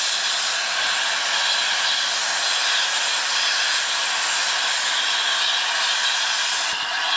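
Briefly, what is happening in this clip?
Steam hissing steadily from the standing LNER A3 Pacific steam locomotive 60103 Flying Scotsman, a continuous even hiss with no exhaust beat.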